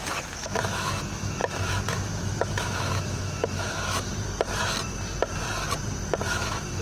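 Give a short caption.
Knife blade scraping dry bamboo into fine shavings for fire-saw tinder.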